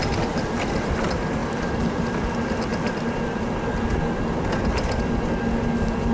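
Bicycle riding along a paved trail: steady wind rumble on the microphone and tyre noise, under a constant low hum. Scattered light clicks and crackles come mostly near the start and around the middle.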